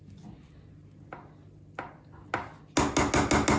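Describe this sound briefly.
A metal spoon knocking while chocolate spread is spread over cookie dough in a baking pan.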